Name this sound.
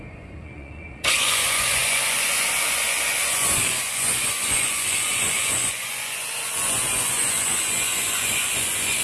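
angle grinder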